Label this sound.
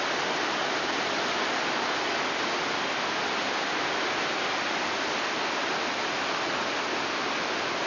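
waterfall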